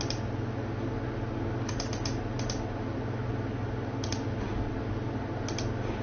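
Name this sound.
computer keyboard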